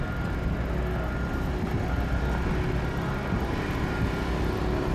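Steady city street noise: traffic and a heavy low rumble, with a faint high tone coming and going.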